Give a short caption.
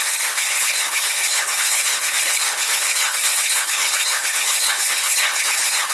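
Starter motor cranking a Mitsubishi 4D56U 2.5-litre turbo-diesel with its injectors removed, turning over steadily and rhythmically without firing, during a compression test on one cylinder.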